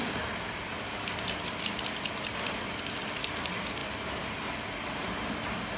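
A paint marker being shaken, its mixing ball rattling in quick irregular clicks for about three seconds, starting about a second in, over a steady low hiss.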